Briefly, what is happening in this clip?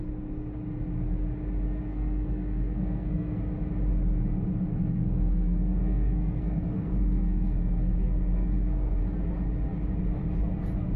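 Scania compressed-natural-gas bus engine and drivetrain, heard from inside the saloon of a moving Enviro 300 single-decker: a deep low rumble with a steady hum.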